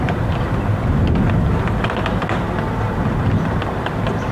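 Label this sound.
rain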